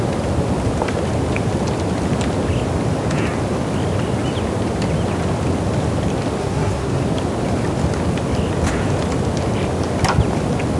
Soundscapes > Nature
ambience 2 day mountain winter snow
field recording on mountain daytime, recorded with zoom h6
field-recording, winter, ambience, mountain, snow, soundscape